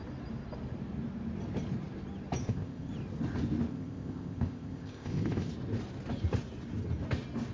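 Wheels of a moving passenger train clattering over rail joints and points, irregular knocks over a steady low rumble, heard from the open door of a coach. The knocks come thicker from about two and a half seconds in.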